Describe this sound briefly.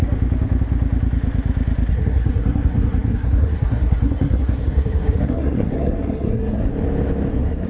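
Suzuki SV650's 645 cc 90-degree V-twin with an aftermarket Laser exhaust running, at idle in traffic and under way, with wind noise.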